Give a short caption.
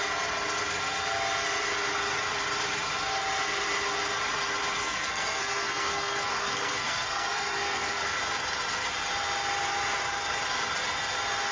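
Electric winch motor running under load with a steady whine, powered by a small motorcycle battery, winding in cable to hoist a steel dump box.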